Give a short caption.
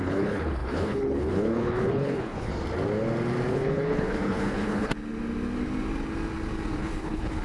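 Yamaha Vector snowmobile's three-cylinder four-stroke engine idling.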